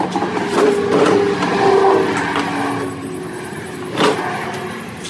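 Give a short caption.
A hard plastic tool case for a cooling-system vacuum-fill kit being handled on a car: it is set down and scraped across, and its lid is opened.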